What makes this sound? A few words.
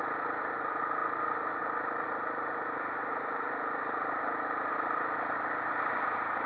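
quad bike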